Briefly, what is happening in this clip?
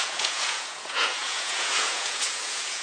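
Rustling of a padded jacket and soft bumps against a wooden floor as a man gets down and lies flat.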